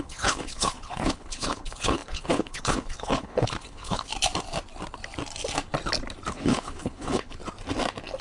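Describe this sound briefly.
Frozen ice being bitten and crunched close to the microphone: a dense, irregular run of sharp cracks and crackles, with teeth scraping against the ice.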